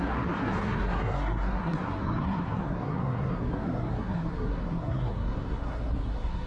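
City road traffic: a steady rumble of cars on a multi-lane street.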